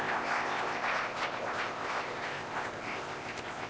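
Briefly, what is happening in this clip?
Audience applauding, many people clapping together.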